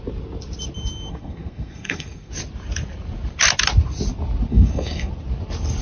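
Bolt-action rifle being handled, with a tight cluster of sharp clicks about three and a half seconds in, as from the bolt being worked, and lighter clicks, rustles and a couple of soft thumps around it.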